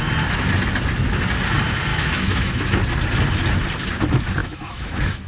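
In-cabin sound of a Subaru WRX STI rally car leaving the road on a gravel stage: engine, gravel spatter and a string of knocks and bangs. The noise dies away in the last second as the car comes to rest.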